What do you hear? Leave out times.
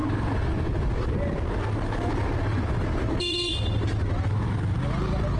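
A motorcycle riding slowly through town streets: a steady low rumble of engine and wind on the camera's microphone throughout.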